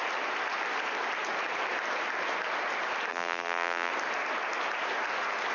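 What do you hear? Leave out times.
Audience applauding in a steady, unbroken round of clapping.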